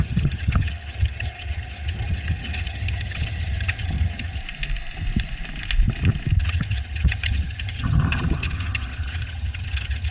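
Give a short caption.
Underwater reef ambience heard through a submerged camera: a steady, dense crackling of tiny clicks.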